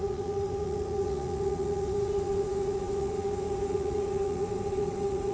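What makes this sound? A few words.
tone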